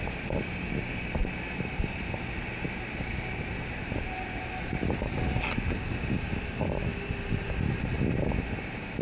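Wind rumbling on the microphone, with scattered light knocks and scuffs at irregular intervals and one sharp click about five seconds in.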